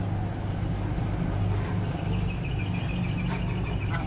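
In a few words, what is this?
chicken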